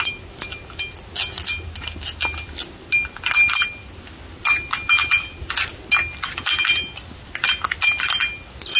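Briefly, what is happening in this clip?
Wooden toothpicks tapping on an empty glass beer stein.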